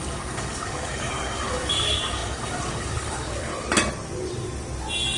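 Duck meat braising in spices in a steel pot on a gas burner: a steady low simmering hiss, with one sharp knock about three and a half seconds in.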